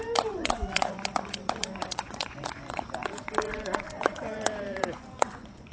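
A small group clapping by hand, with several voices calling out over it; the clapping and voices stop about five and a half seconds in.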